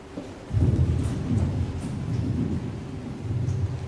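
Low, uneven rumbling noise that starts about a second in and runs on.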